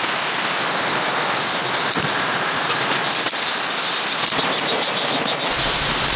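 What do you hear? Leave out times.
Heavy rain falling on a camp tent and the trees around it: a steady hiss with crackling drops.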